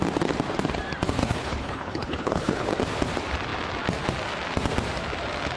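A continuous starmine fireworks barrage: shells bursting in quick succession, with a dense, unbroken run of sharp pops and crackles.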